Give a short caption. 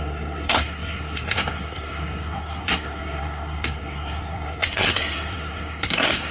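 Pole-mounted steel harvesting blade chopping into the woody frond bases and bunch stalks of an oil palm to cut free ripe fruit bunches.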